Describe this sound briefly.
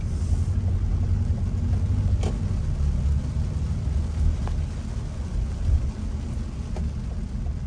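Steady low rumble of a car's cabin while driving on a rain-soaked road, with a few faint ticks scattered through it.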